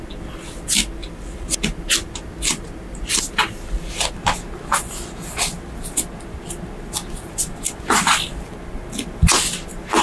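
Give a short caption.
Soft bread dough handled by hand: pulled from a glass bowl.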